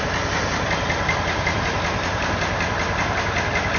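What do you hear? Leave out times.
General Motors G-22 diesel locomotive's two-stroke engine running steadily at low power as the train rolls slowly into the station, with a quick, even knocking beat.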